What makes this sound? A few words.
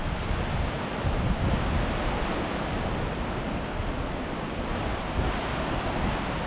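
rain and wind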